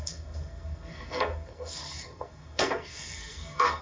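A metal utensil scraping and knocking against a black appe (round-cavity) pan as baatis are turned in it: rubbing scrapes with three sharp clicks, the loudest near the end.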